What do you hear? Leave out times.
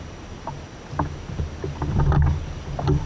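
Knocks and clatter on a fishing kayak's hull with water splashing at its side, in irregular bursts with quieter stretches between.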